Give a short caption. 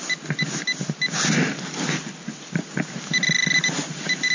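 Handheld metal-detecting pinpointer beeping at one fixed high pitch.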